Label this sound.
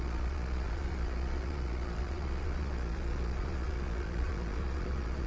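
machine engine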